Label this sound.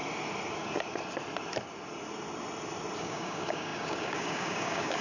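gas stove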